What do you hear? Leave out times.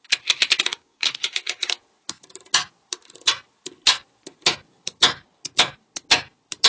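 Small magnetic balls clicking as pieces snap onto a slab of balls.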